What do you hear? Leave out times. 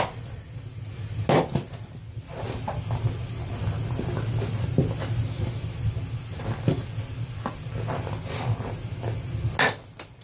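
An axe splitting firewood.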